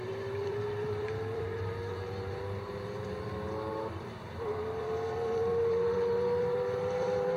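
The JUN BRZ's 2.4-litre V8 accelerating hard through the gears, its pitch climbing steadily in one gear, then an upshift about three and a half seconds in and a second long climb in the next gear, growing louder after the shift.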